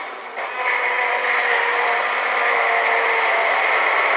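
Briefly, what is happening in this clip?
Hand-held immersion blender running in a pot, puréeing thick cooked habanero pepper sauce.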